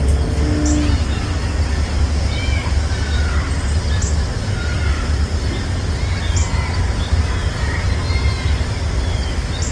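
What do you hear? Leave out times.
Outdoor ambience of songbirds chirping and calling here and there.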